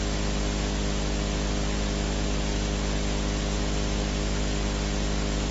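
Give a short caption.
Steady electrical hum and hiss with no other sound: a low mains-type hum with its overtones under a constant background hiss, unchanging throughout.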